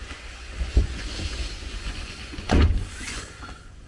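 Handling bumps inside a motorhome: a dull thump about a second in, then one sharp, loud knock with a short ring shortly before the end, over faint rustling.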